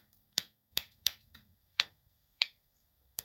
Sound effects > Human sounds and actions
Joint pops high-pitched 01
joint, joint-popping, back-crack, joints, knuckles, crack, cracking, popping, pop, back